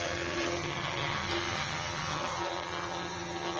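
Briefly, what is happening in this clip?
Pulling truck's engine at full throttle under load as it drags a weight-transfer sled.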